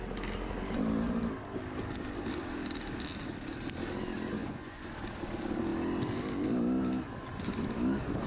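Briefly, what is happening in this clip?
Yamaha YZ250 two-stroke dirt bike engine revving up and down repeatedly while riding a trail.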